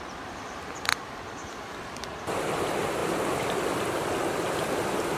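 River water flowing steadily, suddenly louder about two seconds in, with a single sharp click about half a second in.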